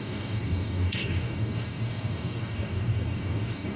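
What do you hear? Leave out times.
Three sharp clicks of hard objects.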